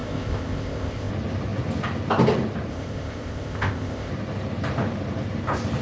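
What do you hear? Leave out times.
Indesit IDC8T3 condenser tumble dryer running mid-cycle: a steady motor and fan hum with the drum turning, and occasional knocks from the tumbling load.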